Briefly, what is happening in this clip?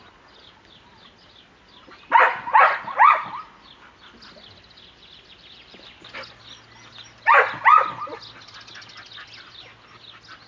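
Cimarron Uruguayo dog barking in short clusters.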